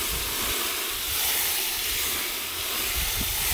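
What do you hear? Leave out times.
Garden hose spray nozzle hissing steadily as water sprays into a plastic bucket of chicken and rabbit manure, churning it up.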